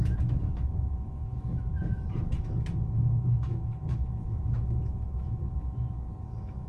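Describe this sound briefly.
Moving electric passenger train heard from inside the car.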